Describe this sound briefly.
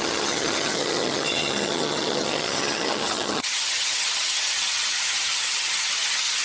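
A run of steel-shop sounds. A loaded cart rolls on its castors over concrete with high squeaks.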